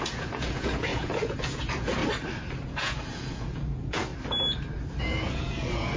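Electric mobility scooter: a couple of sharp knocks as the rider settles onto it, then its electric motor whining as it pulls away, starting about five seconds in.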